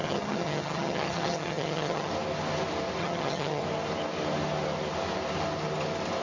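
BAe Jetstream 31's twin Garrett TPE331 turboprop engines running steadily at low power, heard from inside the cabin: a constant drone with several fixed tones.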